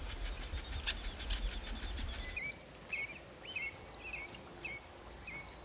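A bird calling over and over: a short, sharp, high note about every 0.6 seconds, starting about two and a half seconds in. Before the calls start there is a low rumble.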